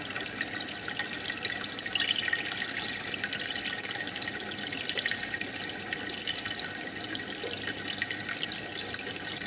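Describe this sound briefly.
Aquarium filter and air bubbles running: a steady splashing, bubbling water hiss with many small pops as bubbles break at the surface.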